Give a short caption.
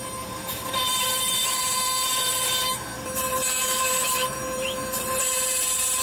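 CNC router spindle whining steadily while its cutter mills a fretwork pattern into plywood.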